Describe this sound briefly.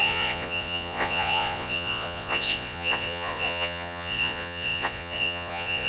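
Frogs calling from a pond.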